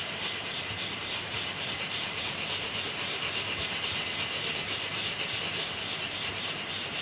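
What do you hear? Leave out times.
Pencil graphite scratching across drawing paper in faint, rapid back-and-forth hatching strokes, shading a drawing.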